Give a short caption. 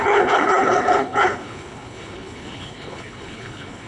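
A dog barking in bursts: quick runs of several barks in a row between single barks and short pauses.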